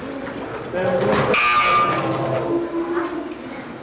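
Indistinct voices of players and spectators echoing in a gymnasium, with a louder burst of shouting from about one to two seconds in.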